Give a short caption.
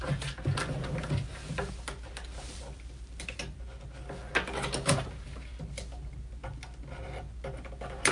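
Hands rubbing, pressing and folding 3M Di-noc vinyl film around the edge of a wooden drawer front: irregular scratchy rubbing and crinkling, with scattered clicks and a few sharper knocks, over a steady low hum.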